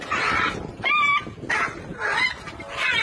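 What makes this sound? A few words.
dog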